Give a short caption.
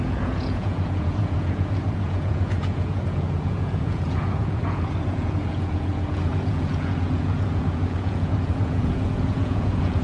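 Steady low drone of a crew boat's diesel engines as it passes under way, an even hum with no change in pace.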